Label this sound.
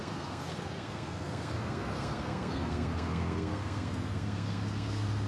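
engine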